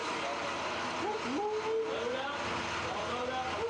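Several young voices chattering together over the steady low running of an idling school bus engine.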